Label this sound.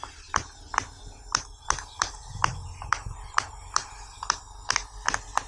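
pop-it toy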